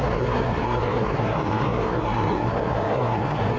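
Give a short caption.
Ilyushin Il-14's Shvetsov ASh-82T 14-cylinder radial piston engine, run with its cowlings off.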